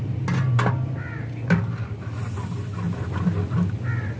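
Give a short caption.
A large flat metal spatula stirring korma in a big metal deg, with sharp clinks of metal against the pot several times and slopping of the gravy.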